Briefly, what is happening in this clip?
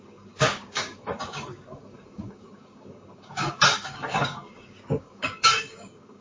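Kitchen pots, pans and utensils clattering and knocking together in irregular bursts as someone rummages through a kitchen cupboard for a pasta strainer.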